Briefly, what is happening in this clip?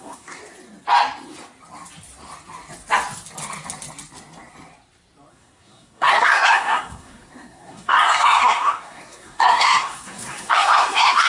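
A dog barking, about a dozen loud, short barks at irregular intervals, some in quick runs of two or three.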